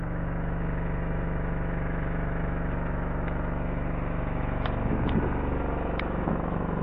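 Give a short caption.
Steady bass test tone played through two Kicker L7 15-inch subwoofers in a sealed box, heard from outside the closed vehicle.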